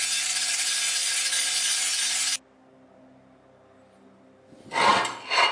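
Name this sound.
angle grinder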